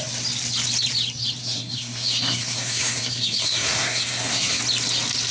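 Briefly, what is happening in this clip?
Water from a garden hose spraying and splashing over a horse's wet coat, a steady hiss, with small birds chirping over it again and again. A low steady hum runs underneath.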